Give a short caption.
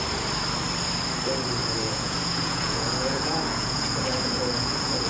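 A steady, high-pitched insect chorus drones throughout, over a soft, even hiss from the burning smoke bomb as it spews smoke.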